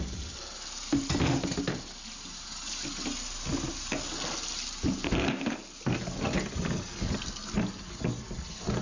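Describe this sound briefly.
Tap water running into a stainless steel sink while a grimy plastic bucket and metal plumbing tools are rinsed and handled, with many knocks and clanks against the sink.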